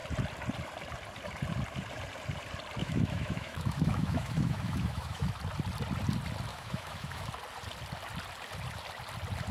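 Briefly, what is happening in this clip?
Water pouring and splashing into a plastic funnel and draining down into a large plastic water jug, a steady trickling and gurgling.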